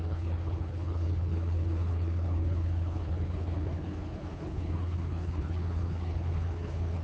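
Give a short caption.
Steady low mechanical drone of a running vehicle.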